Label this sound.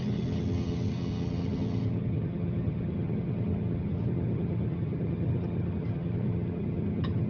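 wood lathe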